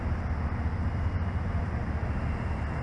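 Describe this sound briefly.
Steady outdoor road-traffic noise: an even hiss over a constant low engine hum, with no distinct events.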